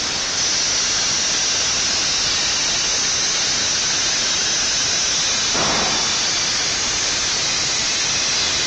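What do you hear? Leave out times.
A CNC profile-cutting torch cutting through 10 mm steel plate, making a loud, steady, high-pitched hiss.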